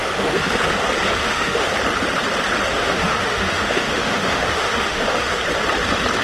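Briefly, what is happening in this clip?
Shallow, clear trout stream running over a gravel riffle: a steady rushing of water that stays even throughout.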